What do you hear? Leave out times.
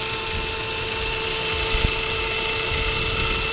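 Saab 9-5's B205 2.0-litre turbocharged four-cylinder engine running, with a steady whine held at one pitch over it: the strange noise the owner is trying to trace.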